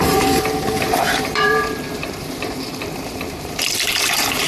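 Two light clinks against the pot, each ringing briefly, then water poured from a glass into the pot of vegetables, splashing and hissing for about a second and a half near the end.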